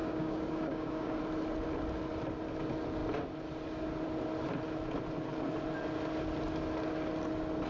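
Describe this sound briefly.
Motors running steadily: a constant pitched hum over a rumbling haze.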